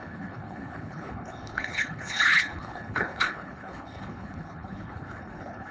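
Steady hiss from an online call's microphone, with a short scraping rustle one and a half to two and a half seconds in and two sharp clicks just after it.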